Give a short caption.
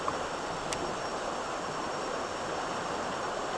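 A rocky forest stream rushing over rock ledges and small riffles, a steady even rush of water.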